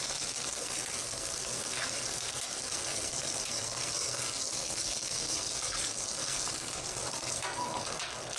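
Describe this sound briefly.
Fried eggs and burger patties sizzling steadily on a hot flat-top steel griddle. Metal spatulas click and scrape against the griddle plate now and then.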